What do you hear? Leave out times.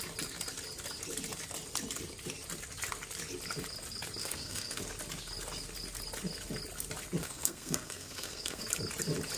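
A piglet eating dry feed pellets from a concrete trough: wet chewing, smacking and crunching with many small clicks. A high chirping, in short runs of rapid pulses, repeats in the background.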